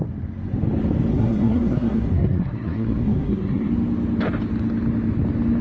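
Suzuki Samurai's swapped-in 2.0-litre V6 running at high, steady revs under load as the lifted 4x4 climbs a rutted dirt bank, easing off briefly about two and a half seconds in. A single sharp knock about four and a half seconds in.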